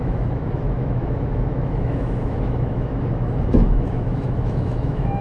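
Steady hum and noise inside a stationary Keikyu 1500-series commuter train car standing with its doors open at a platform. There is one thump about four seconds in, and a steady tone starts about five seconds in.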